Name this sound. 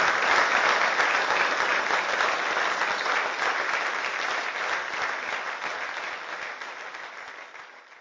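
audience applause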